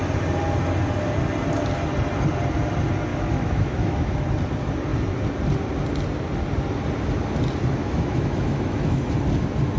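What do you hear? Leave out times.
ÖBB passenger train of grey-and-red coaches rolling past on a nearby track: a loud, steady low rumble of wheels on rail.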